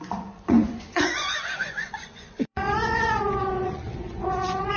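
Cats meowing: a short, high, wavering cry in the first couple of seconds, then two long, drawn-out meows, the first over a second long and the second shorter.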